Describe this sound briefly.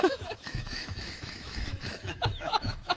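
Men laughing and chuckling in short, broken bursts.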